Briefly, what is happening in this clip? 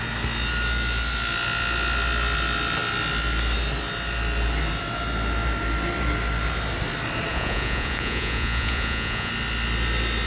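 Steady low hum from an inverter air-conditioner test bench, with the compressor and fan motor running on the outdoor PCB under test, and a faint high whine above it.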